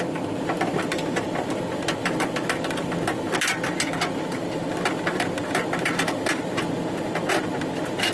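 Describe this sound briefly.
Scattered metal clicks and taps of a hand driver working screws on a furnace's sheet-metal blower housing, over a steady background hum.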